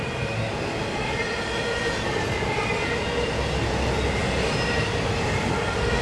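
Double-stack intermodal container train's well cars rolling past: a steady rumble of steel wheels on rail, with thin high squealing tones from the wheels coming and going, growing a little louder toward the end.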